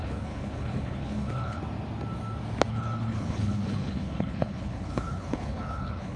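A vehicle's reversing alarm beeping repeatedly at one high pitch, a little under two beeps a second, over a low engine rumble that swells in the middle. A sharp click about two and a half seconds in.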